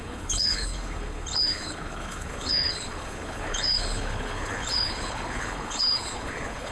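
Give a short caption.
Young gulls calling.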